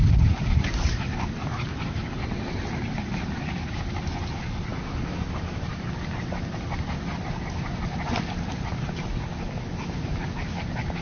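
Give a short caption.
Young Boxer puppies panting and whimpering.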